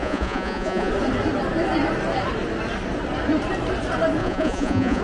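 Crowd chatter: many voices talking at once, a steady babble in a busy shopping-mall food court.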